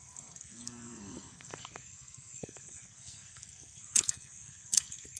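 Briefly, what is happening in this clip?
Mostly near silence: faint wet sloshing and scattered sharp clicks and splashes of hands and a metal bowl scooping in watery mud, over a steady high buzz. A few faint animal calls come through.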